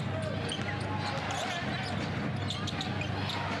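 Basketball arena crowd murmuring steadily, with the ball bouncing on the hardwood court during live play.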